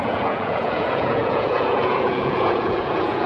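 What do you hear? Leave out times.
A formation of BAE Hawk T1 jet trainers flying past, their Adour turbofans making a steady jet rush that grows slightly louder, with a tone that slowly falls in pitch.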